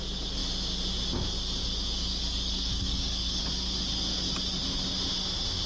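Steady high-pitched drone of insects, with a steady low hum underneath and a couple of faint knocks.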